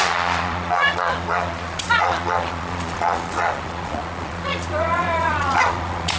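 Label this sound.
dog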